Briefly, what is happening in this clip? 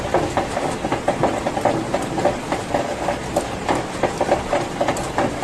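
Steady rain pattering, a dense run of small close drops ticking over a soft hiss.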